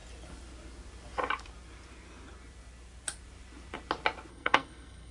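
Small sharp clicks and taps of fly-tying tools being handled at the vise: a couple about a second in, a single sharp click past the middle, and a quick run of four or so near the end.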